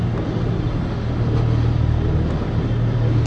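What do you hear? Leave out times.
A steady low engine drone, even and unbroken.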